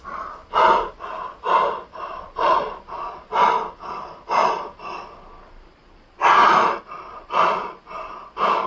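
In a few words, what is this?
breathing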